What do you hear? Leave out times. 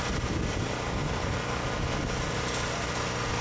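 A steady engine drone runs throughout, an even machine hum with no clear changes.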